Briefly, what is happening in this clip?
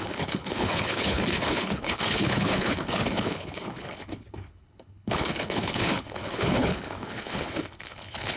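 Plastic mailer bag crinkling and rustling in irregular bursts with sharp crackles as it is opened and rummaged through by hand.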